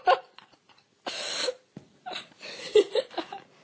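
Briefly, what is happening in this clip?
A person laughing in breathy bursts, with a few sharp knocks as a cat tumbles against its plastic toys.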